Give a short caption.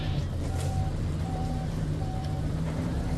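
Pickup truck engine running and revving up and down while the truck reverses.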